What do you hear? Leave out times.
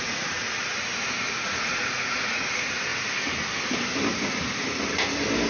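Vacuum cleaner running with its flexible extension hose fed down a clothes dryer's lint-filter slot: a steady suction hiss, with several short sharp clicks and knocks spread through it as the hose works inside the duct.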